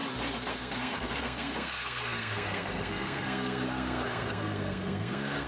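Turbocharged Chrysler PT Cruiser's four-cylinder engine free-revving while parked, its pitch climbing, holding and dropping again a few times.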